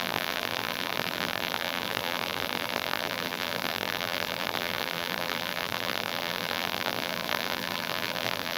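Muddy rainwater runoff pouring over a grassy bank into a pool, a steady splashing rush of water.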